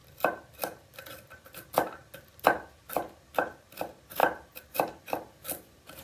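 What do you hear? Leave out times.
Kitchen knife chopping walnuts on a wooden cutting board.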